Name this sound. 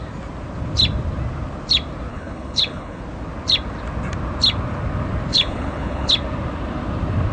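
bird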